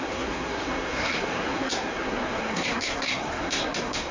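A pair of bear-claw meat shredders clacking against each other as they are picked up and handled: a single click, then a quick run of sharp clicks near the end.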